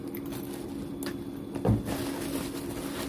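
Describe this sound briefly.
Bubble wrap rustling and crinkling as a hand digs through it to pull out a cylindrical battery cell.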